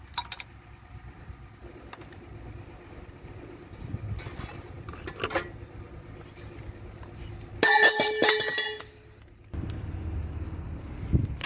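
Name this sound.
impact wrench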